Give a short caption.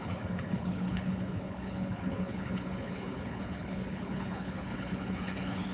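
Diesel engines and hydraulics of two working hydraulic excavators, a Komatsu and a Kobelco, running steadily as they dig and swing.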